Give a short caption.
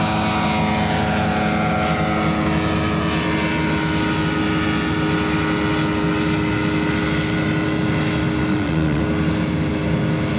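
Sky Pup ultralight's single-cylinder two-stroke engine and propeller running at takeoff power.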